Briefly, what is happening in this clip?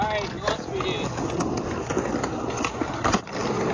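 Skateboard wheels rolling on smooth concrete, broken by sharp cracks of the tail popping and the board landing as flatground tricks are tried.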